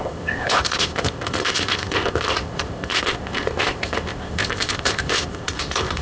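Burning brush pile crackling: irregular sharp snaps and pops, coming thick from about half a second in.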